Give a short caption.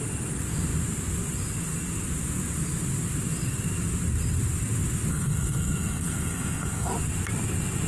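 Steady high-pitched chorus of crickets.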